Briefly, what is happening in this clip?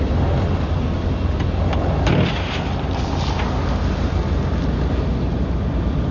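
Diesel dump truck engine running steadily.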